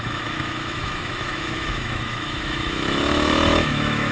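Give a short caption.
KTM 690 SMC supermoto's single-cylinder engine under way through a series of corners, its pitch repeatedly falling off and climbing again as the rider eases off and accelerates, with a few sharp jumps in revs.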